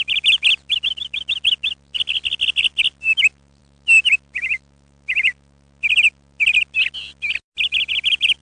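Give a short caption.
A songbird singing in rapid high trills and chirps, in short bursts with brief gaps, over a faint steady low hum.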